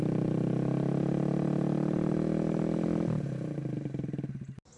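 Kawasaki Z125 Pro's 125 cc single-cylinder four-stroke engine running through a Brock's Alienhead stainless full exhaust, held at raised revs with the pitch creeping up slightly. About three seconds in the throttle is let off and the revs fall away, and the sound cuts off abruptly near the end.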